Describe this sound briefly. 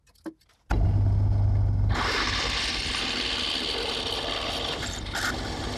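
Drill press running with its bit cutting into a steel block: a steady motor hum under a grinding hiss from the cut.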